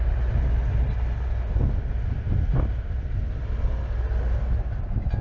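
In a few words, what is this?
skid steer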